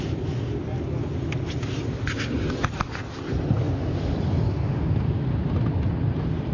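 Steady low rumble with clothing rubbing close over the microphone, and a few sharp clicks and knocks about one and a half to three seconds in as a freshly caught shad is handled in a landing net on a boat.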